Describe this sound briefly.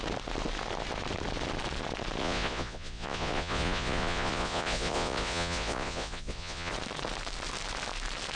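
Dense close-up crackling and scratching as a thin tool is rubbed and worked in the rubber ear of a binaural microphone.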